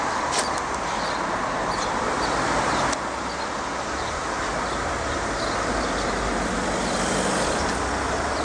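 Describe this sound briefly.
Steady road traffic noise: a continuous low rumble and hiss of cars on the street.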